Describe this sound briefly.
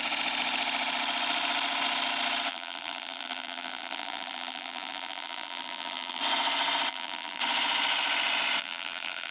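Wood lathe running while a 3/8-inch bowl gouge cuts the inside of a spinning bowl.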